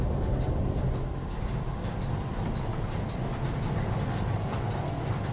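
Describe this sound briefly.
Electrically driven grain mill's machinery running, with a steady low hum and a fast, rhythmic clatter: the 'beat' of the working mill.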